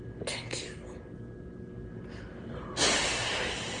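A young woman's breathy whisper. About three seconds in comes a sudden loud gasp that runs into breathy crying, muffled by her hand over her mouth: an overwhelmed reaction to good news.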